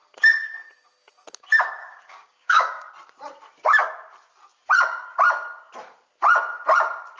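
A dog barking about eight times in an uneven run, some barks coming in quick pairs.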